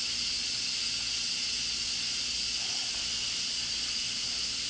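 Instant Pot electric pressure cooker venting steam through its pressure-release valve: a steady hiss as the pressure is let down before the lid can be opened.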